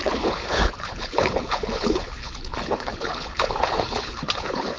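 A hooked trout thrashing at the water's surface as it is drawn to a landing net: a run of irregular splashes.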